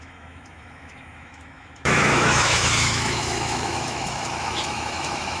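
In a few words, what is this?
ambient noise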